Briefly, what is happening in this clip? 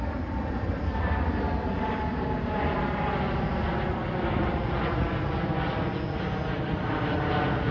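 United Boeing 787-9 Dreamliner's twin GEnx turbofan engines at climb thrust as it passes overhead after takeoff. Steady jet noise with a deep rumble and several whining tones that slowly fall in pitch as the plane moves away.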